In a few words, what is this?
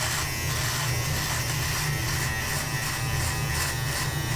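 beard trimmer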